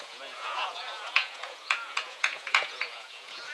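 A few spectators clapping, about six sharp, uneven claps between one and three seconds in, over murmured crowd voices.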